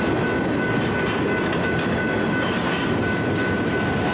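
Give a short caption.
Freight train cars rolling past close by: a steady loud rumble of wheels on rail with scattered clicks over rail joints, and a thin steady high tone running through it.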